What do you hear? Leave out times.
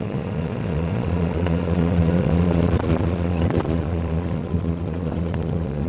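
Semi-trailer truck driving, its engine and tyre noise heard from the cab.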